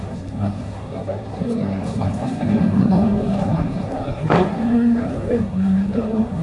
Thessaloniki, Greece - Navarinou pedestrian road
A dance academy did a happening in Navarinou pedestrian road in order to be advertised. Various dancers danced tango etc. A lot of people enjoyed the unexpected event!
Ελλάδα, European Union, 18 July 2013